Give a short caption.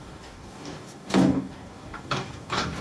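Trolley jack being pumped by its long handle under a heavy load.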